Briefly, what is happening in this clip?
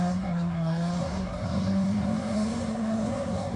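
Drift car engine held at high revs.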